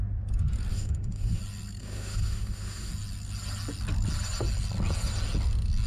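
Spinning reel being worked against a hooked bonefish, its mechanism clicking in short ticks, over a low rumble of wind on the microphone.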